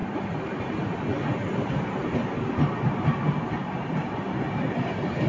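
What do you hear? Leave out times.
Passenger coaches of a departing express train rolling past close by.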